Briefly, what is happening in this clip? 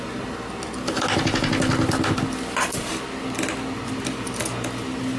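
Sharp clicks and taps of small tools and phone parts being handled, with a low hum that comes and goes.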